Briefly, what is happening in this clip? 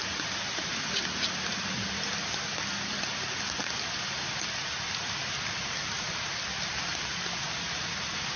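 Steady, even hiss with scattered light ticks and clicks.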